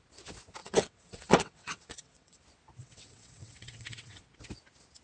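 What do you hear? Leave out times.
Small metal clicks and knocks from handling the breast drill's gearbox cover as it is fitted over the gears.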